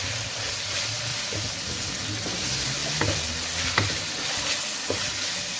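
Diced chicken breast and onion sizzling in hot oil in a pan, stirred with a wooden spatula. Now and then the spatula gives a sharp tap or scrape against the pan.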